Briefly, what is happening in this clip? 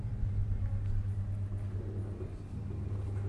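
A steady low mechanical hum running throughout.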